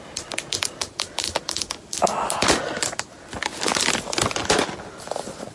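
Plastic shrink-wrap being peeled off an iPhone 12 Pro box: a quick run of sharp crinkles and crackles that dies away about five seconds in.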